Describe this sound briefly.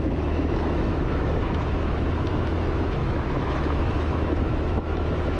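Yamaha Fascino scooter's engine running steadily under way, with wind buffeting the microphone.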